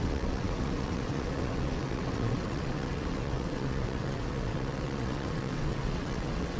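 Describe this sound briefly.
Automatic tunnel car wash in its rinse stage, heard from inside the car's cabin.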